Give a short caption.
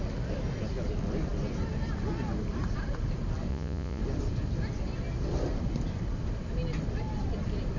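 Outdoor youth baseball game ambience: faint voices of players and spectators over a steady low rumble.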